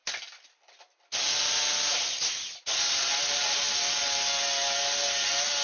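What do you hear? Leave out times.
Electric sheet-metal shears cutting steel sheet.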